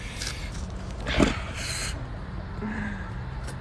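Steady low outdoor background rumble, with a brief short sound about one and a half seconds in and a short hiss just after.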